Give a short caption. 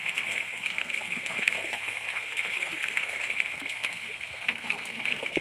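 Steady splashing and sloshing of pond water from a seine net crowded with pangasius catfish thrashing at the surface, with a constant dense crackle of small splashes.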